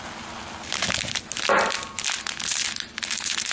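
Small plastic packet of chili flakes crinkling and crackling in the fingers as it is worked open, a dense run of sharp crackles starting about half a second in.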